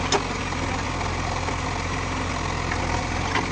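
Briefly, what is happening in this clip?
JCB 3DX Eco backhoe loader's diesel engine running steadily as the backhoe digs soil, with scattered short sharp knocks and clicks over the engine.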